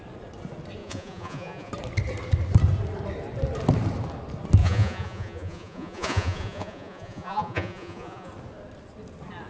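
Badminton rally in a hall: sharp racket strikes on the shuttlecock every second or two, with heavy footfalls and shoe squeaks on the court floor.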